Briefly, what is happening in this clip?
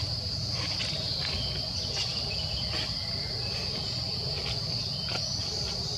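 Steady high-pitched drone of insects.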